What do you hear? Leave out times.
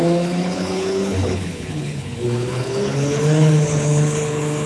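Turbocharged Toyota JZ straight-six in a BMW 3 Series running under load on a chassis dyno, the car's rear wheels driving the rollers.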